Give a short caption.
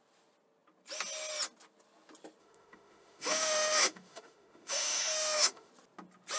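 Cordless drill-driver driving screws through a spring door hinge into a wooden door.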